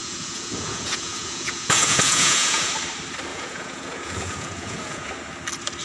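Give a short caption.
Pneumatic twin-nozzle piston paste filler cycling.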